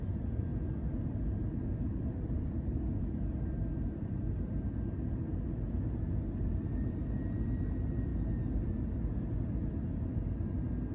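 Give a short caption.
Steady cabin noise inside an Airbus A319: an even low rumble of engines and airflow.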